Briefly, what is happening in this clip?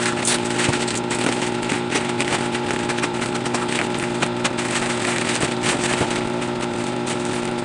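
Plastic courier mailer bag crinkling and rustling as it is handled and opened, faint.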